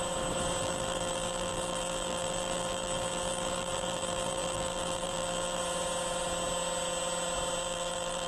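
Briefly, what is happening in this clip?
RC model F-22 Raptor profile plane's motor and propeller running at a steady speed, heard through the camera mounted on the plane: a steady whine with several fixed tones over rushing air noise.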